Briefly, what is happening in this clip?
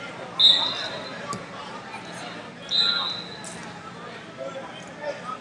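Wrestling-hall ambience: unintelligible voices of coaches and onlookers calling out in a large room, with several short, high-pitched squeaks and scattered knocks.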